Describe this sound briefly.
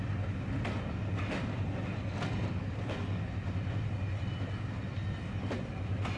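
Diesel train running past, its engine giving a steady low drone while the wheels click over the rail joints.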